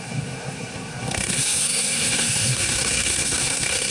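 A woodworking machine cutting or sanding wood, a steady hissing noise with a faint whine that comes in strongly about a second in.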